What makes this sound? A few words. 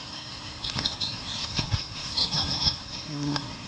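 animal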